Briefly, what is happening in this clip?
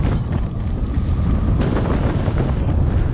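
Mountain bike riding down a rough singletrack, with wind buffeting the onboard microphone and many short clicks and knocks from the bike clattering over the ground.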